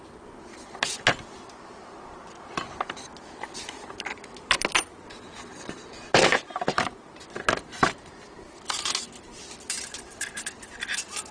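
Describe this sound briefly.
Irregular sharp clicks, knocks and light metallic clinks as the antique cast-iron hand-crank sewing machine and its wooden base are handled.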